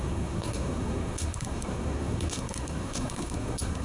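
About a dozen light, irregular clicks from a computer mouse and keyboard being worked, over a faint steady room background.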